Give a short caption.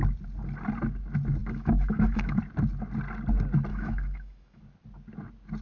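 Knocks, bumps and rustling on a plastic fishing kayak as gear and line are handled, carried through the hull to the mounted camera.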